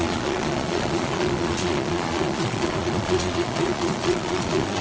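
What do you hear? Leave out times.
Heidelberg Speedmaster SM 74 sheetfed offset press running, a steady mechanical hum under a fast, even clatter of clicks from the sheet-feeding and printing mechanism.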